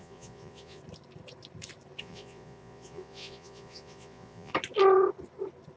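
Cats and kittens eating soft food from a plate: faint wet chewing and licking clicks, then a single short meow about four and a half seconds in.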